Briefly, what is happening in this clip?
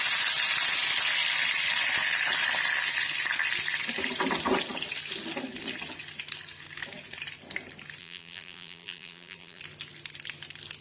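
Curry leaves dropped into hot oil with cumin and dried red chillies for a kadhi tempering (baghar).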